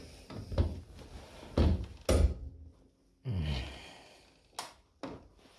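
Ratchet and socket clicking and knocking on a scooter's clutch nut as it is strained against a clutch held with a Y tool, the nut not turning. A single breathy sigh of effort about three and a half seconds in.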